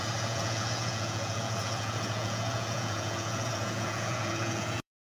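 Laverda combine harvester running steadily with a low hum as it works a wheat field at night, until the sound cuts off abruptly about four and a half seconds in.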